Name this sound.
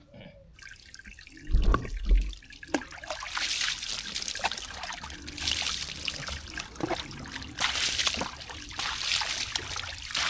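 water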